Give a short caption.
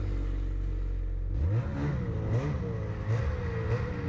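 2020 Lynx Boondocker snowmobile's two-stroke engine revving up and down as the sled rides through snow, its pitch rising and falling with the throttle.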